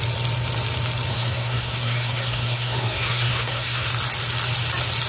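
Diced potatoes and pointed gourd sizzling as they fry in oil in a stainless steel wok, stirred with a metal spatula that now and then scrapes and clicks against the pan. A steady low hum runs underneath.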